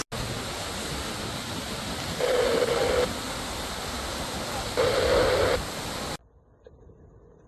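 Rushing water of a flooded, swollen river, a steady noise with two short pitched tones about two and a half seconds apart. The rush cuts off suddenly near the end, leaving only a faint background.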